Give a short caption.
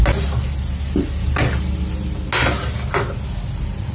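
A metal spoon stirring and scraping thick roasting besan laddu mixture in a steel frying pan, with irregular knocks of the spoon against the pan.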